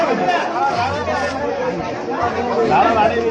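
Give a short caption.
Crowd of many people talking at once: a dense babble of overlapping voices.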